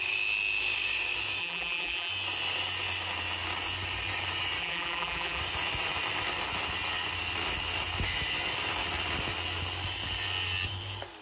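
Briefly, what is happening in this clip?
DeWalt 18V XR cordless angle grinder with an abrasive disc grinding the edges of a cast copper ingot.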